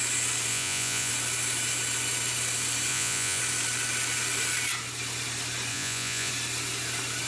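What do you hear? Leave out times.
Vertical bandsaw running with a steady low hum as its blade cuts through a paperback book.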